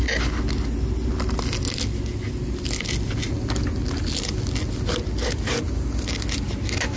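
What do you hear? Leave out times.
Crisp grilled pork belly and grilled pork intestine being cut on a plastic cutting board: scattered sharp crunches, crackles and clicks as the blade goes through the crisp skin and meets the board and the tongs, over a steady low rumble.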